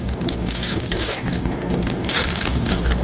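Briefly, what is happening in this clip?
Trading card pack wrapper crinkling and crackling irregularly as it is torn open by hand.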